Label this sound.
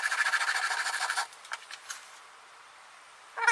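knife sharpener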